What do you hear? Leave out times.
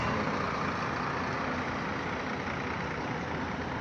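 City buses' diesel engines idling, with a low steady hum.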